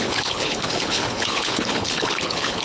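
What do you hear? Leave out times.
Wet clicking and smacking of thick sauce being rubbed by gloved hands over the skin of a whole crocodile carcass on a steel table, a quick run of many small sticky ticks.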